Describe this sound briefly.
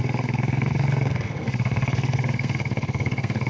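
Small motorcycle engine running under way.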